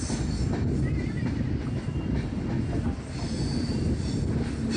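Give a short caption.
Express train's passenger coaches rolling around a curve, heard from a coach of the train.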